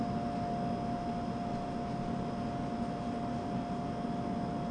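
Steady mechanical hum and hiss with a constant mid-pitched whine running through it, unchanging throughout.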